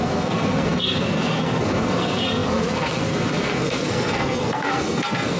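Steady roar of street traffic, with two short high-pitched toots, one about half a second in and one about two seconds in, and a few sharp clicks in the second half.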